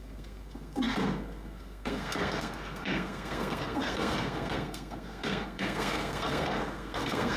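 Metal baking tray being pushed onto a gas oven's rack: several knocks and scraping clatters of metal on metal.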